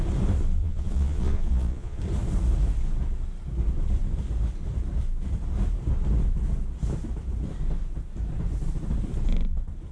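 Vinyl of an inflatable swim ring creaking as it is ridden and squeezed, over a heavy rumble of wind on the microphone.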